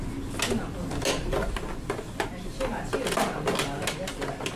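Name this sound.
printer parts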